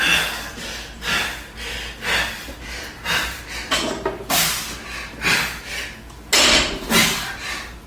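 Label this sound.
barbell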